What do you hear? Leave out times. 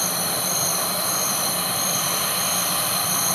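Boeing 737-800's jet engines running as the airliner taxis and turns onto the runway: a steady engine noise with a low drone.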